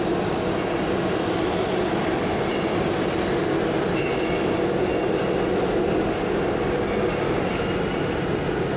Barcelona, Terminal 1, Terrassa fumador, 11/09/2009
Terrace for smoker inside the new T1 terminal.